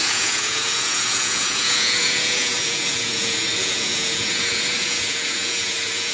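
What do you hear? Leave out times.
Electric angle grinder cutting a flat steel strip.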